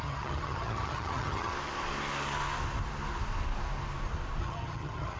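A vehicle passing; its noise swells to a peak about two and a half seconds in and then fades, over a steady low rumble.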